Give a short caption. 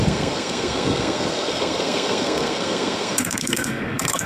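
Steady wind rumble on the microphone.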